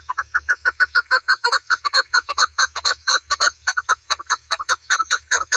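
Chukar partridge calling in a rapid, even series of short 'chuk' notes, about five a second.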